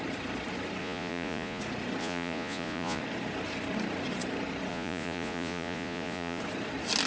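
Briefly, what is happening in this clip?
Adhesive tape being handled and pressed onto a transformer coil bobbin: small scattered clicks over a steady low hum.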